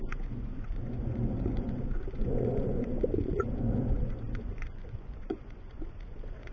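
Muffled underwater ambience picked up by a camera in a waterproof housing: a low, shifting rumble of water movement with a few scattered short clicks.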